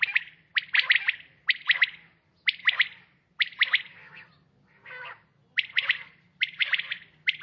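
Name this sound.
quail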